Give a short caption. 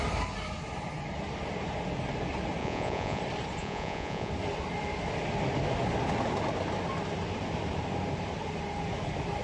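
A diesel freight locomotive's engine rumbling low as it approaches.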